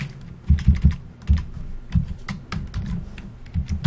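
Typing on a computer keyboard: an irregular run of key clicks, some struck harder with a low thud, entering a numeric value.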